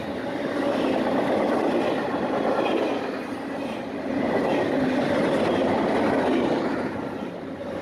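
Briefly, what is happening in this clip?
Double-stack intermodal well cars of a freight train rolling past.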